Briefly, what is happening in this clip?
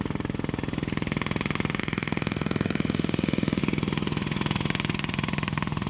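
AH-64 Apache attack helicopter approaching and coming in low and close, its rotor beat growing steadily louder.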